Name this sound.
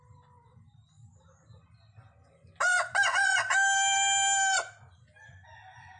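rooster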